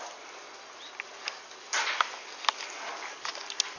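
Hands squishing and kneading raw beef-mince meatball mixture in a bowl: soft, irregular squelches and small clicks, the strongest about two seconds in.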